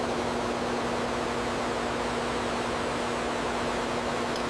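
Steady workshop room tone: an even hiss with a low steady hum running under it.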